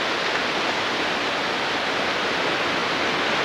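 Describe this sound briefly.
Steady rushing noise of sea surf.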